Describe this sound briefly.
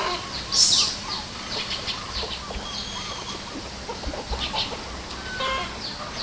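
Farmyard poultry clucking, with scattered short bird chirps and calls, some sliding in pitch.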